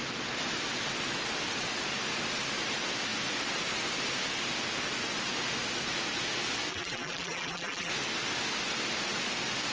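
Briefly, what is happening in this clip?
Steady, even rushing noise with a faint low hum underneath, unchanging throughout.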